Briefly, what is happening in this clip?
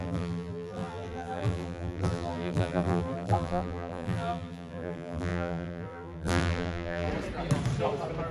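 Basketballs bouncing on an indoor gym court floor, repeated thuds echoing in the hall under the chatter of players.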